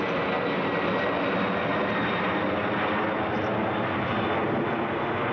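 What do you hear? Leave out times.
Twin-engine jet airliner passing low overhead.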